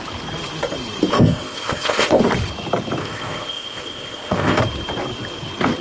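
Hooked silver croaker splashing and thrashing at the water's surface beside a small aluminium boat as it is reeled in and netted: several sharp splashes and knocks, the loudest about a second and a half and two seconds in, another near the end.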